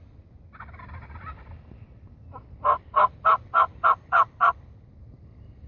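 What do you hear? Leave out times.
Wild turkey calling.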